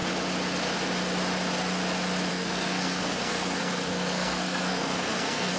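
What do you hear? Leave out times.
Small single-cylinder snowblower engine running steadily at a constant speed.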